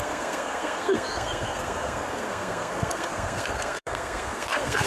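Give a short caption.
River water flowing over stones.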